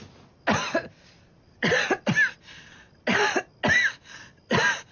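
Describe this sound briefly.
A woman coughing on marijuana smoke after a drag from a joint.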